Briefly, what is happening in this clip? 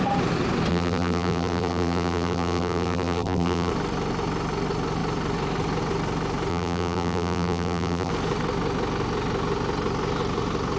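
Land Rover Defender 110 engine revved hard and repeatedly.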